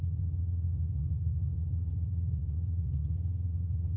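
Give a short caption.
Car engine idling at a low, steady pitch.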